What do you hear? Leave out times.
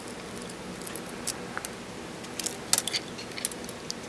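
Scattered light clicks and ticks of small metal parts being handled: a brushless gimbal motor on its aluminium mounting arm, with its lead wires, turned over in the hands. A steady low hum lies underneath.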